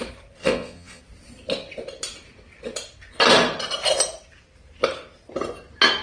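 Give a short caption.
Hex key clicking and clinking against the screws and metal sprocket cover of a 2007 Triumph Bonneville engine as the cover is unscrewed and lifted off.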